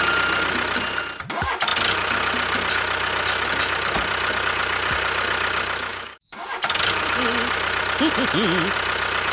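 Tractor engine running steadily with a low, even hum. It cuts out completely for a moment about six seconds in, then starts again.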